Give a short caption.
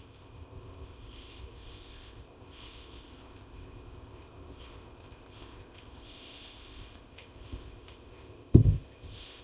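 Gloved hands rubbing and squeezing a crumbly baking-soda and oil mixture in a bowl, a soft gritty rustle that swells and fades.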